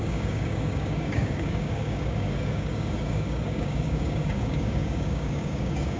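Steady low drone of running machinery, even in level, with a couple of faint light ticks.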